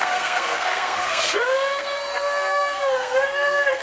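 A high voice holding one long wailing note over the noise of a worshipping congregation, sweeping up into it about one and a half seconds in and dipping slightly before the end.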